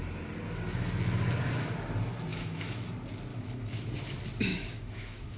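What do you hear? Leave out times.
A shawl and its plastic wrapping rustling as they are handled, over a low steady hum.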